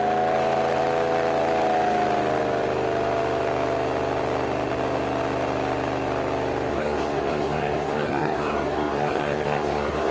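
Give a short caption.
Airboat engine and propeller running under way, a loud, steady drone.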